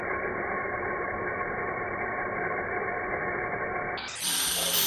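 Small electric RC helicopter hovering: a steady whine from its motor and rotors. About four seconds in, the sound suddenly becomes louder and much brighter.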